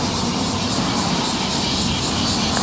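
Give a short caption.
Cicadas singing: a high, steady, rapidly pulsing drone, with a low rumble underneath.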